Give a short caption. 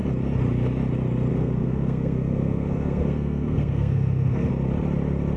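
Bajaj Dominar 250's single-cylinder engine running under way, its note rising and falling with the throttle.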